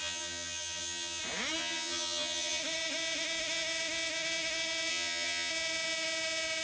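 Small high-revving model aircraft engine, the 2.5 cc diesel of an F2C team-racing model, running on the ground during warm-up at a steady high pitch. About one and a half seconds in its note drops sharply and climbs straight back, after which it runs steady and a little louder.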